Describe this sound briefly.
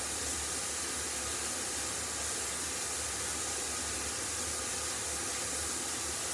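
Water running steadily from a tap, an unbroken hiss.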